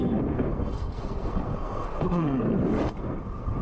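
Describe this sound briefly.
Wind rushing over the microphone of a moving motorcycle, with road noise underneath.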